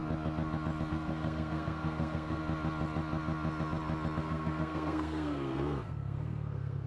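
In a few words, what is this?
motorcycle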